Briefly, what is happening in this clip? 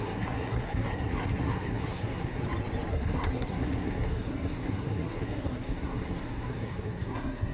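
Ride-on miniature railway train running along the track, heard from on board: a steady rumble of wheels on rails with scattered clicks.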